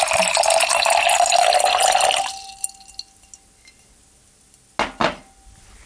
wine/water pouring into a glass
bottle, glass, wine